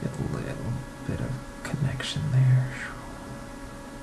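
A man's faint, low muttering under his breath, ending in a short hummed tone about two and a half seconds in.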